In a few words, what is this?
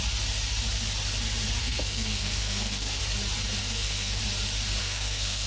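hiss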